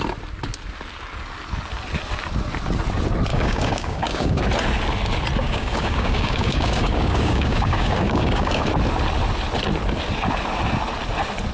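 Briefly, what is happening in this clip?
Trail noise from a Mondraker Foxy mountain bike descending a rocky singletrack: tyres on dirt and rock, and knocks and rattles from the bike, with wind buffeting the microphone. It starts as scattered clicks and knocks.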